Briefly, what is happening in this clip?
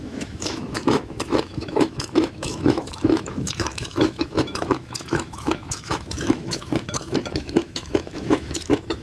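Close-miked chewing of flying fish roe (tobiko): a dense, irregular stream of small crisp pops and clicks as the eggs burst between the teeth.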